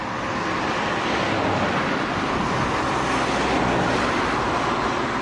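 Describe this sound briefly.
Jet aircraft landing.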